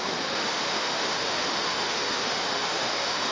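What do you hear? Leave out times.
Waterfall.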